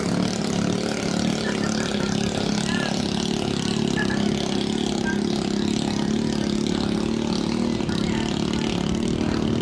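Underbone motorcycle engines of small racing longboats running flat out in a steady drone.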